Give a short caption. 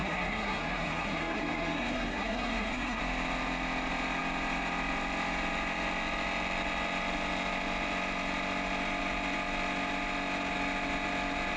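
Formula First race car's air-cooled Volkswagen engine heard on board, held at steady high revs down the straight.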